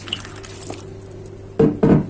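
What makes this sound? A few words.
pouring water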